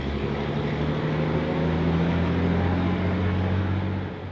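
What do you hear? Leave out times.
Volvo F16 truck's big straight-six diesel pulling away under load.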